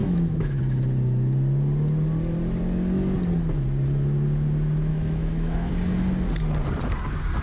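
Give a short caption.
Nissan S13's stock SR20DET turbocharged four-cylinder engine, heard from inside the cabin, revving up and down a few times through gear changes.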